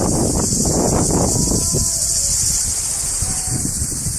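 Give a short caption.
Insects singing in a steady, high-pitched chorus, with faint voices and chatter beneath it.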